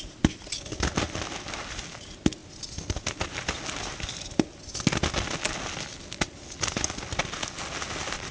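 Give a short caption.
Hands crushing and crumbling dyed powder blocks and squeezing loose powder: soft crunching and rustling with frequent sharp cracks as pieces break apart.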